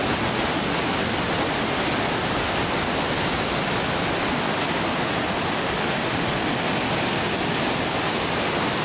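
Fast mountain river rushing through rapids: a steady, unbroken rush of water.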